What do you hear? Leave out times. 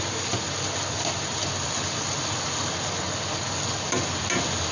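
Ground beef sizzling with a steady hiss in a frying pan while a slotted spatula stirs it, scraping and tapping against the pan.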